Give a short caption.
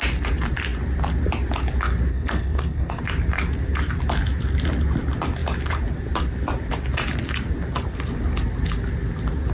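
Miniature dachshund chewing and biting pieces of a raw summer-vegetable salad, a faint, irregular run of many small sharp clicks.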